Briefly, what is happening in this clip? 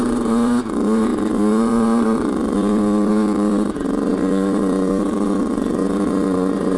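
Rieju dirt bike engine revving up and down.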